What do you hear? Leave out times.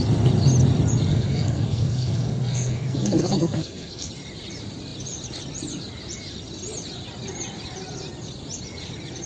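Outdoor ambience of birds calling.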